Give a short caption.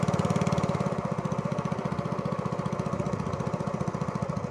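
Small boat engine running steadily, driving the boat along at low speed, with an even, rapid firing rhythm.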